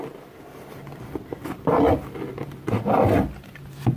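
Plastic-sleeved trading cards sliding and rubbing against each other and the cardboard box as gloved hands pull a stack out: two rasping slides about two and three seconds in, then a light tap near the end.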